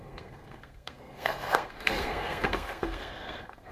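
A small box cutter slicing the seal along the edge of a cardboard box: a rough scraping cut that starts about one and a half seconds in and lasts about two seconds, with a few light clicks before it.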